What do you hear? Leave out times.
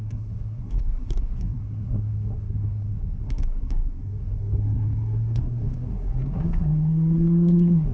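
Toyota GR Supra (A90) engine heard from inside the cabin, pulling gently at low revs at low speed.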